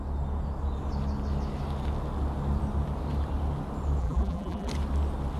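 A low steady drone with faint outdoor ambience, and a couple of brief faint high sounds about one and four and a half seconds in.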